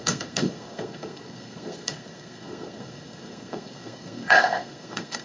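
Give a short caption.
Scattered small clicks and taps of hands handling a laptop's LCD panel and metal screen brackets while screws are worked loose with a small screwdriver.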